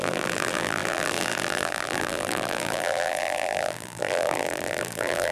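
Dirt bike engine revving hard under load up a steep dirt hill climb, its pitch wavering up and down. The engine note drops out briefly twice in the second half as the throttle is chopped.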